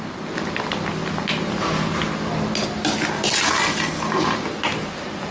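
A spoon clinking and scraping against a plate as peanut-and-chickpea chaat is stirred and served: a few scattered light clicks, with a louder clatter about three seconds in.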